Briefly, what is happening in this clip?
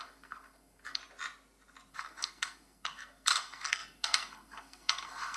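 Quick runs of small metallic clicks and clatter from the steel action parts of an M1 Garand being worked back into the receiver as the bolt is refitted.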